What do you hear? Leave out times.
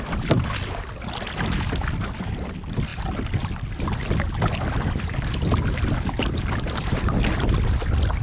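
Wind rumbling on the microphone over the splash and wash of a kayak paddle dipping in steady strokes, with water slapping against the hull of a sit-on-top fishing kayak in a light chop.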